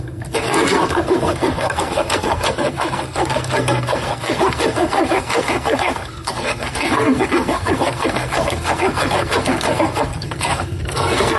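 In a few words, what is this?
spoon and strainer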